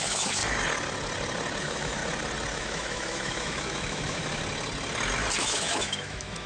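Plastic toy cars crushed under a slowly rolling BMW tyre on asphalt: two short bursts of cracking and crunching plastic, one right at the start and one about five seconds in, over the steady sound of the car moving.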